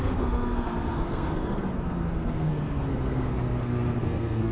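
Motorcycle engine, heard from the rider's position, its pitch falling as the revs drop about two seconds in, then running steady at lower revs.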